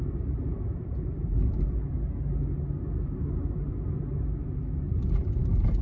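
Steady low rumble of a car's engine and tyres on the road, heard from inside the moving car, with a brief hiss a little past four and a half seconds in.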